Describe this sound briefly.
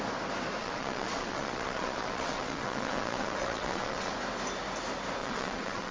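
Loaded intermodal freight wagons carrying lorry trailers rolling past as the train departs, a steady rumble of wheels on rail that grows slightly louder.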